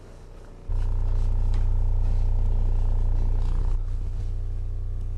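Bare Monitor Audio 10-inch subwoofer driver (BP404-10c) playing a steady low tone in free air during an excursion test, its cone moving far. The hum jumps much louder about half a second in and changes slightly about three and a half seconds in.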